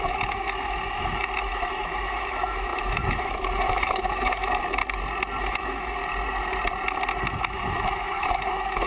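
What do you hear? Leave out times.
Mountain bike rolling down a dirt singletrack.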